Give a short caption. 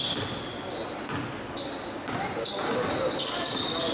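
Basketball dribbled and bouncing on a hardwood gym floor during live play, mixed with players' shouts and voices, all echoing in a large hall.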